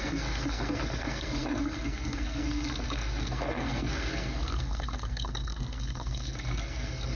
Sound effects > Objects / House appliances
MACHAppl-Samsung Galaxy Smartphone, MCU Coffee Percolator, Working, Looped Nicholas Judy TDC
A coffee percolator working. Looped.
gurgle, trickle